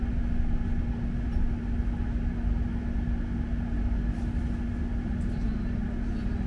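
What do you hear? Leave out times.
Inside a moving London bus.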